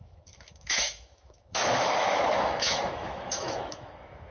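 A pump-action 12-gauge shotgun fires a single Winchester slug about one and a half seconds in. The slug had soaked in water for about ten minutes and fires normally. The loud blast dies away over about two seconds, with metallic clicks of handling and the pump action before and after it.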